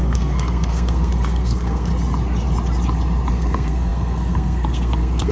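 Steady low outdoor rumble with scattered faint sharp taps and clicks, like tennis ball strikes and bounces on nearby hard courts.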